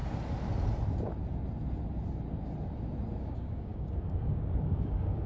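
Steady low rumble of the car ferry Queen of Oak Bay underway, with a short burst of noise right at the start and a higher hiss that cuts off suddenly about half a second in.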